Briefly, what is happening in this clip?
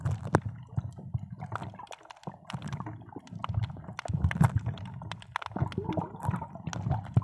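Muffled underwater sound picked up by a submerged camera: water gurgling and sloshing with a steady low rumble, dotted with many small clicks and crackles.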